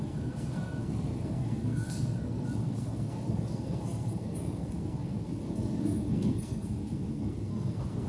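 Helsinki Metro train running along the track, heard from inside the carriage as a steady rumble of wheels on rails.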